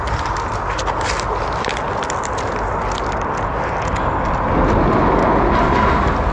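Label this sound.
ambient noise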